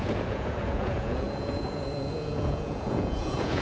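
A deep, steady thunder-like rumble from a TV drama's soundtrack, with a faint high held tone through the middle.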